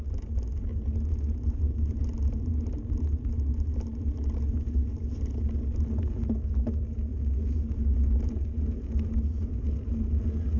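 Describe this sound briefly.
Mountain bike rolling over a gravel forest road, heard from a bike-mounted camera: a steady low rumble from the tyres and the ride, with small scattered clicks and rattles.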